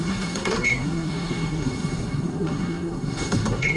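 Oven control-panel keys beeping as the oven is set to preheat: two short high beeps about three seconds apart, over a low steady hum.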